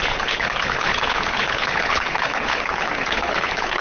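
A large crowd applauding, many hands clapping in a dense, steady patter.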